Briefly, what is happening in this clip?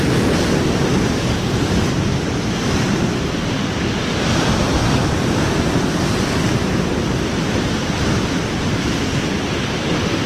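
Sea surf breaking and washing over a rocky shore in a continuous rushing wash that swells and eases, with wind buffeting the microphone.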